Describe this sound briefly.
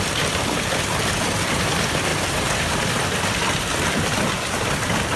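Hail and rain pelting a lawn and a wooden fence: a steady, dense hiss shot through with countless small clicks of hailstones striking.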